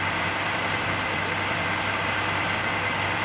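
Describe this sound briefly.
Fire engine's diesel idling steadily.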